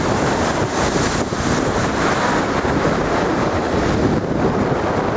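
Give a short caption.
Stormy sea waves surging and breaking against a sea wall, a steady heavy rush of surf that swells and eases, with strong wind buffeting the microphone.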